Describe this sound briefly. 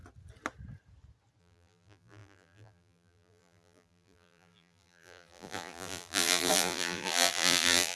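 Footsteps crunching on gravelly rock and dry desert brush scraping and crackling: a few scattered crunches early.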